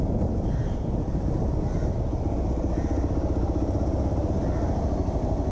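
Hero Xpulse 200 4V motorcycle's single-cylinder engine running as the bike rides slowly, a steady deep engine note with a fast even pulse.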